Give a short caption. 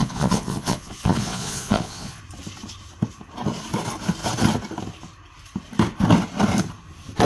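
A cardboard shipping box being opened and unpacked by hand: irregular rustling and scraping of cardboard and paper, broken by knocks and thumps as the box, its flaps and the shoebox inside are handled.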